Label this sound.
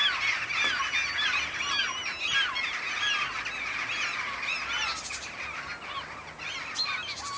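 bird flock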